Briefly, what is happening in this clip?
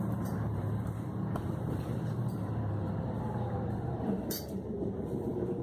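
City transit bus heard from inside the cabin: engine running with a steady low hum under the hiss of tyres on a rain-wet road.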